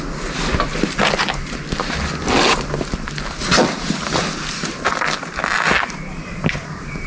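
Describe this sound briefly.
Footsteps on a dirt and stone trail, irregular and spaced well apart, mixed with the rustle of clothing and a backpack being lifted and put on.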